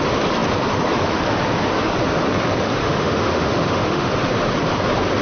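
A shallow stream rushing over rocks in a riffle: a steady, unbroken rush of water.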